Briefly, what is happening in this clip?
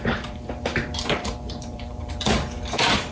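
Plastic Transformers figures being handled and moved on a wooden desk: scattered clicks and knocks with a few louder rustling, scraping bursts.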